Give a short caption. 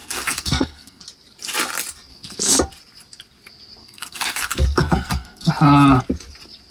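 A curved blade cutting and splitting a large ripe cucumber lengthwise into strips, heard as a series of separate short crisp cuts and tearing sounds.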